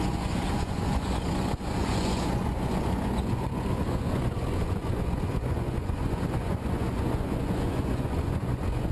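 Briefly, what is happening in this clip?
Go-kart engine running hard, heard from on board the kart, its pitch slowly rising and falling as the kart slows for corners and accelerates out of them, under a loud rushing noise.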